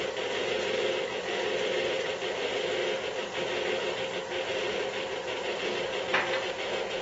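Electric tilt-head stand mixer running steadily at low speed, beating butter and sugar together (creaming) in its metal bowl: an even motor hum with the whir of the beater.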